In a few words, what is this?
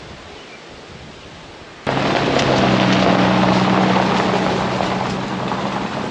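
pickup truck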